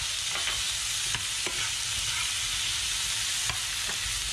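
Diced potato, onion, pork and shrimp sizzling in oil in a frying pan while a spatula stirs them, with a steady hiss of frying. A few sharp scrapes and clicks come from the spatula against the pan.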